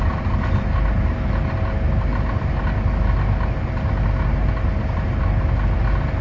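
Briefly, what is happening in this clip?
Scania K320UA articulated bus with its five-cylinder Scania DC09 diesel and ZF Ecolife automatic gearbox, heard from on board: a steady low engine rumble.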